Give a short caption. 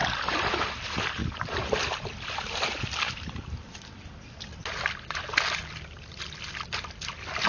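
Muddy water splashing and sloshing as bare feet and hands churn a shallow puddle, in irregular bursts.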